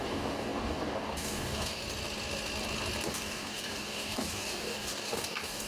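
Sounds of firefighters working at a fire-damaged building: a low rumble at first, then scattered sharp knocks and clinks, some like glass, over a steady hiss.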